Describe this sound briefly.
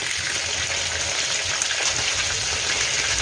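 Pieces of crocker fish (hake) frying in hot oil.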